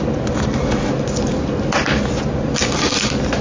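A pen scratching faintly as it writes on a paper sticky note, then a few sharp clicks and light plastic rattling as a pen refill in its plastic packaging is picked up and handled.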